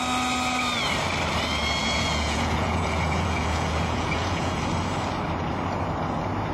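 The 70 mm electric ducted fan of a foam RC F-4 Phantom jet running. A high whine drops away about half a second in, the pitch rises and falls briefly a second later, and then a steady rushing hiss continues.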